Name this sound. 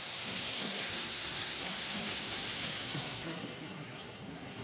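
steam locomotive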